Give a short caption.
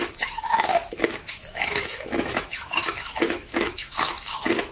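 A person biting and chewing a block of hard ice.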